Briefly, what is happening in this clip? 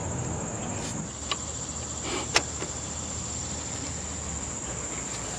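A steady high trill of crickets, with scattered sharp metal clicks and short clatters from a ratchet and crowfoot flare-nut wrench working the power steering high-pressure line fitting.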